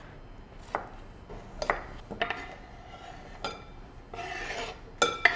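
Chef's knife and wooden cutting board tapping and scraping as diced fresh cucumber is pushed off the board into a ceramic bowl. Scattered light taps, a scrape about four seconds in, then a few sharp clinks with a short ring near the end.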